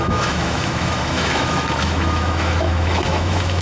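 Soft knocks and clicks of footsteps and handling going down carpeted wooden stairs into a boat cabin, a few together about three and a half seconds in, over a low steady hum.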